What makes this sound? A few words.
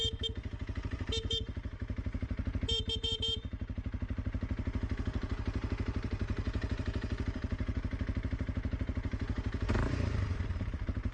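motorcycle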